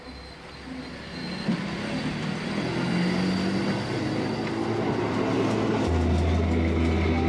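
Passenger train moving through a station platform, the rumble of the carriages building steadily louder, with a sharp click near the start and another about one and a half seconds in. A deep steady tone comes in about five and a half seconds in.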